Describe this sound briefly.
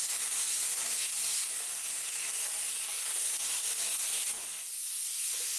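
Hypertherm Powermax 45 plasma torch cutting quarter-inch steel plate at maximum amperage: a loud, steady hiss of the arc and air blast.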